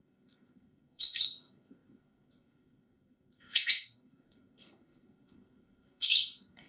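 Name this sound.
lovebird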